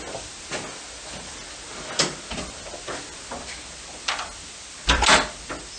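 Scattered footsteps and soft knocks in a small tiled corridor, with a door being handled. A much louder thump with a low rumble comes about five seconds in.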